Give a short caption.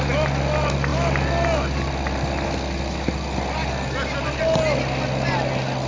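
Distant shouts and calls of players across an open soccer field, over a steady low mechanical hum. A few sharp knocks stand out.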